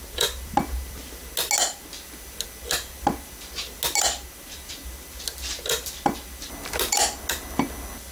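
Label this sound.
handling clicks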